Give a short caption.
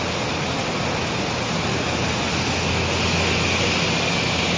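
Steady rain falling, an even hiss with no breaks.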